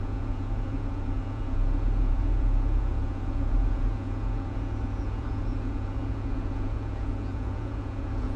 slomškov trg, Maribor, Slovenia - Maribor2012 landmark: cona c